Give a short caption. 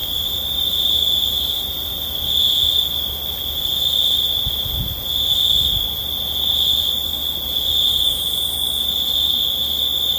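Crickets chirping in a continuous high trill that pulses gently in level.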